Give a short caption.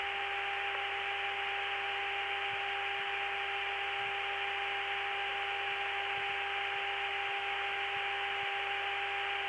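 Open radio channel with nobody talking: a steady, even hiss of static carrying a constant hum tone.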